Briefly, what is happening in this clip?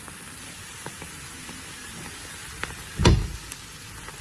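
Weaver ants frying in a pan, sizzling steadily with scattered crackling pops.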